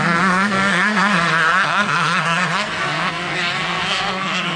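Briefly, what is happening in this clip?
Motocross dirt bike engines at a race, revving up and down in a high buzz that keeps rising and falling in pitch.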